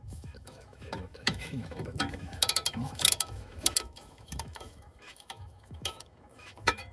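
Ratchet wrench clicking in short runs, with metal tools clinking and knocking, while working a bolt on a car's front suspension; the busiest, loudest clicking comes about two and a half to three and a half seconds in.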